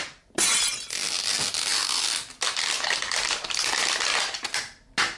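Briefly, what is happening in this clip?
Plastic and paper wrapping crinkling and tearing as it is peeled off a toy capsule ball, in three or four stretches with short pauses between them.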